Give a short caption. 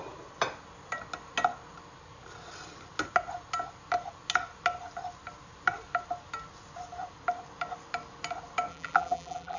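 Wooden spatula stirring chopped spring onion in a non-stick saucepan, knocking against the pan again and again, each knock with a short ringing tone, over a faint sizzle of frying.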